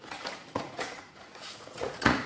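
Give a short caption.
Small white cardboard box being opened by hand and its contents handled: a run of scrapes, rustles and clicks.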